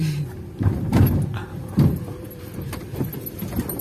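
Car bumping over potholes on a rough dirt road, heard inside the cabin: suspension thuds and interior rattles over a low rumble, with the biggest jolts about a second in and at two seconds.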